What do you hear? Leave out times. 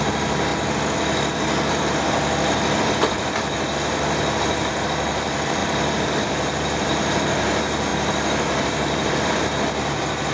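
Fishing boat's engine running steadily under way, heard inside the wheelhouse, mixed with the steady rush of the hull through wind-blown, choppy water.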